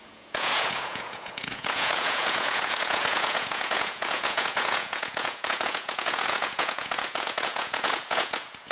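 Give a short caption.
A string of thirty Cosmo report fireworks on one fuse going off.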